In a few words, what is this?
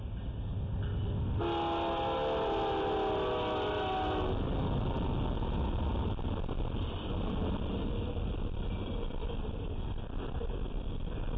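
freight train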